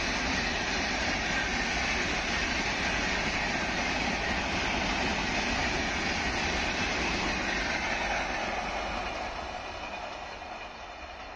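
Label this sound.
passenger train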